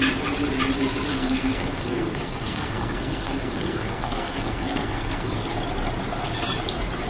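Water pouring steadily from a plastic bottle into the stainless-steel pot of a Green Chef 1.8-litre electric kettle as it fills, with a sharp click about six and a half seconds in.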